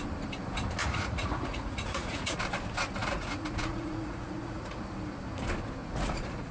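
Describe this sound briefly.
Driving inside the cab of a 1979 Ford F250 Ranger as it slows and pulls off the road: the road and tyre noise fades steadily, with many sharp clicks and ticks scattered through it.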